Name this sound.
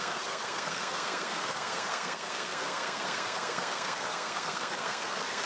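wind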